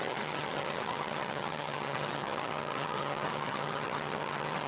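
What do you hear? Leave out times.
Running noise inside a rubber-tyred MR-63 metro car under way: a loud, steady rush.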